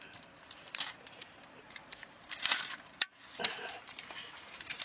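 Large crab being cleaned by hand in an aluminium basin of water: irregular scraping and shell clicks, with a sharp click about three seconds in and water sloshing as the crab is lifted out near the end.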